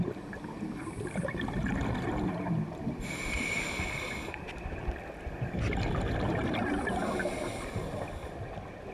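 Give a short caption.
Scuba diver breathing underwater through a regulator.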